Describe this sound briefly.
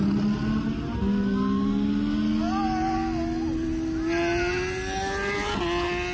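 Lamborghini Huracán's V10 heard from inside the cabin under hard acceleration.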